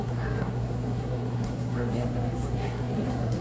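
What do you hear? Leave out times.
A woman speaking, her voice faint beneath a loud, steady low hum.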